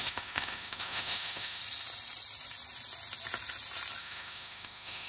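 Mackerel fillets sizzling steadily in hot oil in a frying pan, with a few short scrapes and taps of a metal slotted spatula against the pan as the fillets are turned over.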